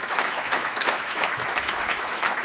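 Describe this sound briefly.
Audience applause.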